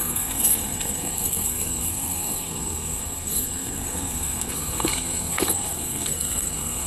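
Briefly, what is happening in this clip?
A small engine runs steadily in the background, its pitch wavering up and down, under a constant high hiss.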